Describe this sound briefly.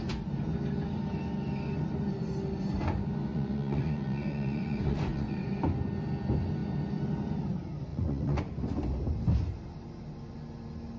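New Way rear-loader recycling truck working a collection stop: the engine is held at raised revs to drive the hydraulic cart tipper.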